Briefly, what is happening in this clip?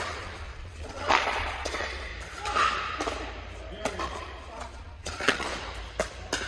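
Pickleball paddles hitting a plastic ball in a rally.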